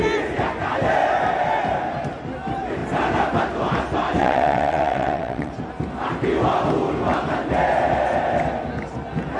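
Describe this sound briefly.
A large, loud crowd of football supporters chanting in unison to celebrate a league title.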